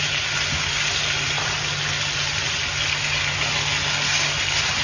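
Chicken pieces sizzling in a frying pan of bubbling teriyaki sauce: a steady hiss, with a low steady hum underneath.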